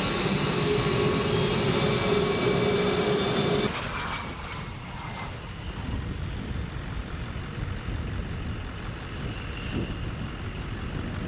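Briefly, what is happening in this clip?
F-22 Raptor jet engines heard in three shots that cut abruptly from one to the next. First comes a distant jet on afterburner, a low rumble with slowly shifting pitch.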